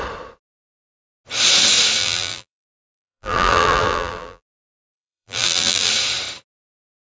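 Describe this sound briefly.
A person breathing hard with the effort of push-ups.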